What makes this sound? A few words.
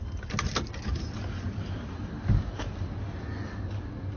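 keys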